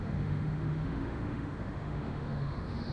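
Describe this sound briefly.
Steady low hum of a vehicle engine.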